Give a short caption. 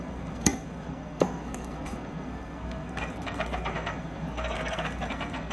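Metal fork clicking against a plate.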